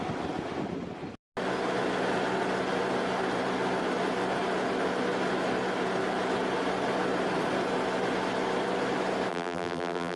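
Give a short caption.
Northern Class 158 Sprinter diesel multiple units idling at a platform.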